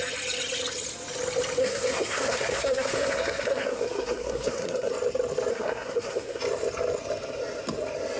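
Wonderchef espresso machine's steam wand frothing milk in a glass jug: a loud, steady hiss with bubbling, starting abruptly, with a louder surge near the end.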